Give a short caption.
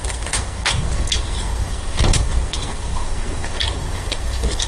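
Shells of cooked king black tiger prawns being cracked and peeled apart by hand.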